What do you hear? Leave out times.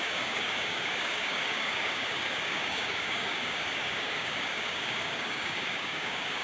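A steady hiss runs throughout.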